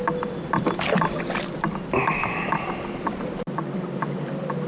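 Water lapping and ticking against the hull of a bass boat, light irregular ticks over a steady hum. The low rumble cuts out suddenly about three and a half seconds in.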